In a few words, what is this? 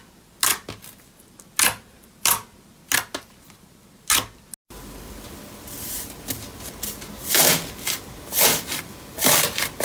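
slime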